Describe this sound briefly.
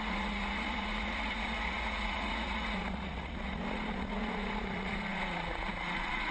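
Shifter kart's two-stroke racing engine running hard at high revs, its note held nearly steady for a long stretch.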